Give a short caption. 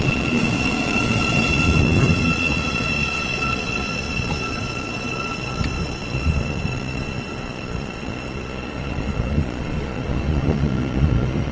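Thameslink Class 700 (Siemens Desiro City) electric multiple unit moving along the platform.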